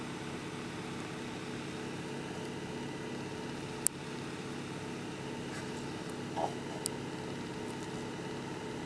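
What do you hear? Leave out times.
A steady low hum made of several level pitches.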